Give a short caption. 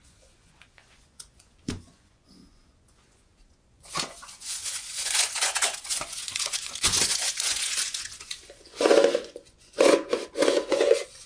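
Perfume packaging being unwrapped and handled.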